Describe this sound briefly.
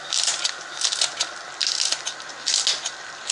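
Kitchen scissors snipping a green chili pepper into slices.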